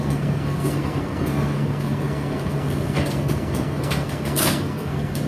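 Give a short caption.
Indesit IDC8T3 8 kg condenser tumble dryer running: a steady hum of the motor and drum.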